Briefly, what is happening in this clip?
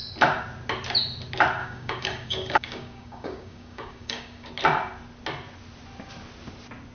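Hydraulic engine hoist being pumped by its long handle to lift an engine.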